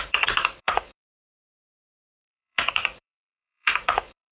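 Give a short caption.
Mechanical keyboard typing: quick bursts of key clicks separated by short pauses.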